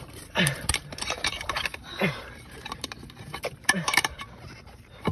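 Scraping, clattering knocks among mangrove roots as a mud crab is prised out of its hole. There are about four separate bursts, each with a short sound that falls in pitch.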